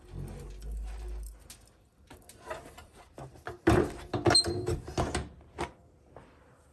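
A few sharp knocks and clunks of objects being handled, the loudest about three and a half seconds in, one with a brief high ring; a low rumble before them.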